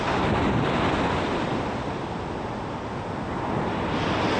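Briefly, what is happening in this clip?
Small Pacific Ocean waves breaking on a sandy beach and washing up the shore, the surf swelling and ebbing.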